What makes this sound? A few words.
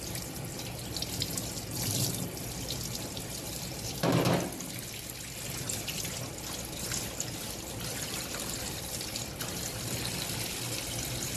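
water tap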